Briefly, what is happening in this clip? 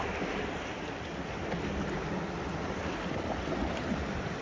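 Sea waves breaking and washing ashore continuously, with wind buffeting the microphone.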